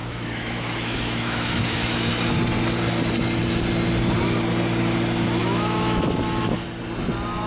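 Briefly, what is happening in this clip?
Steady engine hum from the pressure-washing equipment, with the hiss of water spraying onto clay roof tiles.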